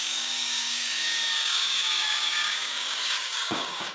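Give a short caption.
Makita 6.5-inch cordless circular saw cutting a 45-degree bevel through a 1.5-inch softwood board, a steady cut.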